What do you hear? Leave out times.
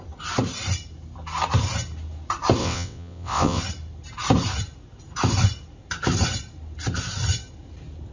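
Chef's knife slicing and dicing orange bell pepper on a wooden cutting board.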